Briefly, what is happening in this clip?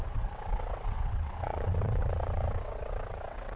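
Airbus Helicopters EC135 P2 (H135) air-ambulance helicopter on approach to land, loud: a low, pulsing rotor beat under a steady whine.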